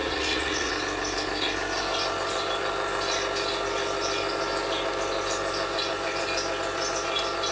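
Steady machine hum with several fixed tones, under faint small clicks and wet handling noises as a chicken drumstick is turned in flour and dipped in beaten egg.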